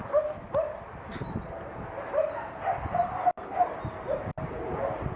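Several dogs whining and yipping excitedly at close range, short high calls coming a couple of times a second.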